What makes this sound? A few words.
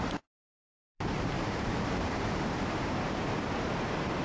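waterfall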